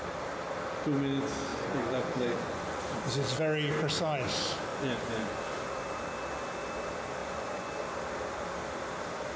Brewery Moucha, sounds of brewing craft beer, Údolní, Praha-Praha, Czechia - Adding precisely 2 minutes of hot water
On my visit to the Moucha Brewery I was very kindly given a small tour by Jan the head brewer there. Brewing was his life. He was previously employed by the old brewery when the full scale industry operated in Braník years ago. Today’s craft brewery is smaller in scale and a relatively quiet process. He allowed me to record a couple of the events which made sound. This one is adding hot water to the vats where the grain is fermenting. It must last for precisely two minutes.
Praha, Česko, 7 April, 10:47